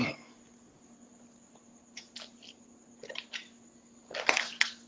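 A man drinking water from a plastic bottle: a few soft swallowing clicks, then louder breathy gulps and a sharp click near the end.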